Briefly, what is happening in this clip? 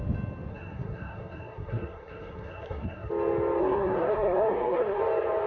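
Horn of a GE P42DC locomotive leading an Amtrak passenger train, sounding for a grade crossing.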